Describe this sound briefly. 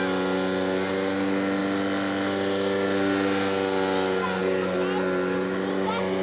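A canister vacuum cleaner running with a steady, even hum.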